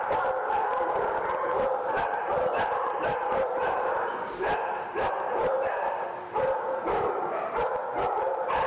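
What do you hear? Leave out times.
Dogs growling and barking in rough play, almost without a break and loud, with frequent sharp clicks.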